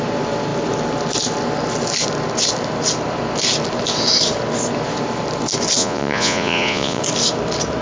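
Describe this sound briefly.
A butcher's knife cutting through a raw beef chuck and separating the muscles along their seams: faint, scattered short scrapes and wet squishing sounds over a steady hum.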